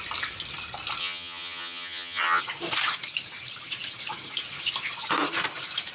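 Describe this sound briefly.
Kitchenware clattering: plastic and metal dishes and utensils knocked together and set one by one onto a wire dish rack.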